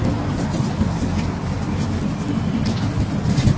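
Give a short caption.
Steady low outdoor rumble with faint, irregular clicks scattered through it.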